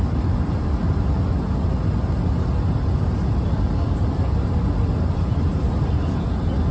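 Steady low rumble of airflow and engines inside the cabin of an Airbus A380 on approach to landing with its flaps extended.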